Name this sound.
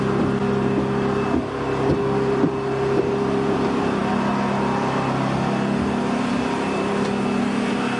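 machinery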